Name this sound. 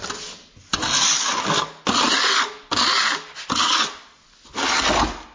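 power drill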